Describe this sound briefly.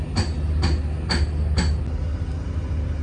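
A low, steady rumble with scattered light clicks.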